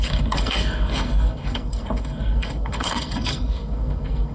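Scattered light clicks and taps as a floppy drive and its cables are handled and fitted back into an Amiga 600's open plastic case.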